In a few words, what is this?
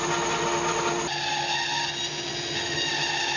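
woodworking tools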